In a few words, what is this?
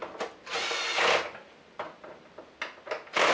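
cordless drill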